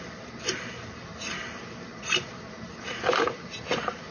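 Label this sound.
shop vac motor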